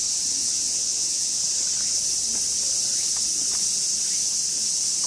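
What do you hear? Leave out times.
Continuous high-pitched chorus of summer cicadas shrilling without a break.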